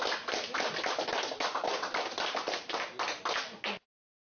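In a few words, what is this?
applause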